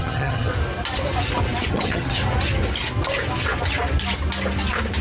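Cooking utensils clinking and knocking quickly and irregularly, about three to four strikes a second, starting about a second in, over a steady low hum.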